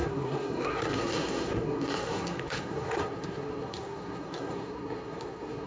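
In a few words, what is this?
slide projector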